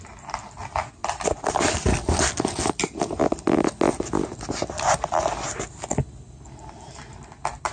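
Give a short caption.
Rustling and crackling of a blanket and clothing with scattered sharp clicks, in irregular bursts, as small kittens wriggle and claw in a lap.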